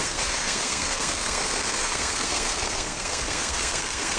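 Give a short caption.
Skis hissing and scraping over packed snow during a downhill run, mixed with wind rushing over the microphone, with a few short knocks.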